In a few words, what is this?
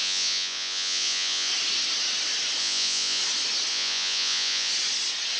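steam locomotive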